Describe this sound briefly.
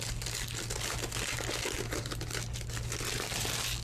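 Foil wrappers of 2019 Panini Legacy Football packs crinkling and being torn open, with trading cards flipped through and slid on a stack, in repeated bursts of rustling. A steady low hum runs underneath.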